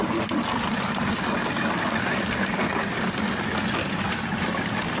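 Hard plastic wheels of a Little Tikes Cozy Coupe ride-on toy car rumbling and its front-mounted shovel blade scraping along a snowy driveway as the car is pushed. The result is a steady rattling rumble.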